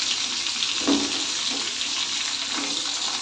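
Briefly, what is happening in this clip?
Chicken pieces deep-frying in oil in a metal kadai, a steady sizzling hiss that slowly fades. A few knocks of a steel slotted spoon against the pan come through it.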